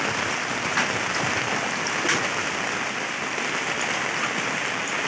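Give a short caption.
Steady rain hiss, with a few sharp ticks of single drops striking close by.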